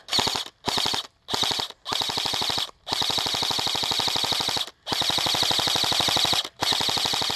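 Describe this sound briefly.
G&G CM16 Raider L airsoft electric rifle firing: a few single shots.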